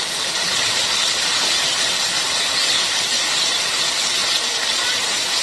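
Steady, even hiss that starts abruptly with a cut and holds the same level throughout, with no separate crunches or knocks standing out.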